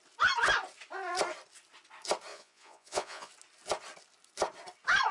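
A kitchen knife chopping parsley on a wooden cutting board, a sharp chop every second or less. A dog barks about half a second in, again about a second in, and once more near the end; the barks are the loudest sounds.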